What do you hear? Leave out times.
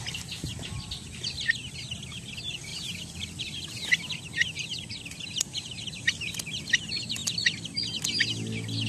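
Young chickens peeping and clucking all through.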